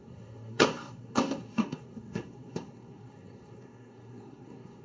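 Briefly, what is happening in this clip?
Aluminium steamer pot lid being set in place.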